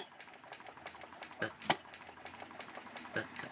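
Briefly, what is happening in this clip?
Quarter-scale IHC Famous 4 HP hopper-cooled model hit-and-miss engine running.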